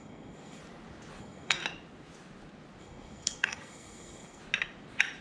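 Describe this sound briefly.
Sharp metallic clicks and clinks of a spanner against the steel gland of a hydraulic ram as new seals are worked into it, about seven in all and irregularly spaced, with a few breaths in between.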